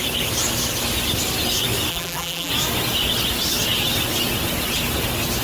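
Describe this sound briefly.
A flock of budgerigars chirping and chattering continuously, with many short quick calls overlapping.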